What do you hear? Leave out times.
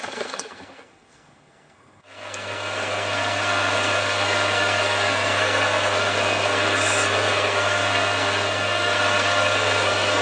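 Milling machine running at a slowed spindle speed while an 8 mm reamer cuts through a hole in an aluminium block.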